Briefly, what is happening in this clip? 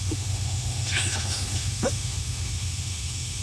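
Puppies whining and yelping a few times.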